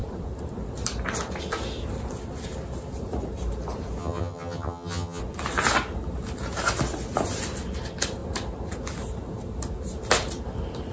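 Pages of a paper LEGO instruction booklet being leafed through: faint, scattered rustles with a few louder page turns around the middle and near the end.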